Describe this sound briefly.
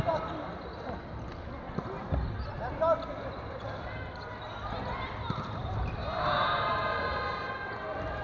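Gymnasium ambience during a volleyball game: players' voices and calls echoing in the hall, with thuds of a ball on the wooden floor.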